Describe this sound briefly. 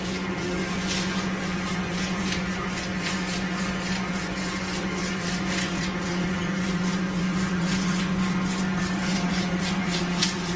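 Older rewinding machine for insect glue trap film running at medium speed: a steady motor hum with a strong low tone, overlaid with higher steady whines and scattered light clicks.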